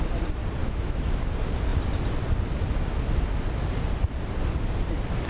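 Wind buffeting the microphone: a loud, steady rush, deepest at the bottom, that drops out for a moment near the end.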